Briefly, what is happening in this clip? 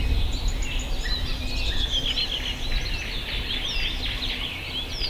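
Several songbirds singing at once in spring, a dense chorus of overlapping chirps, trills and whistles that never stops. Beneath it a low rumble swells and fades several times.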